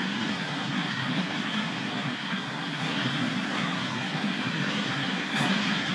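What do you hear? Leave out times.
Steady background noise.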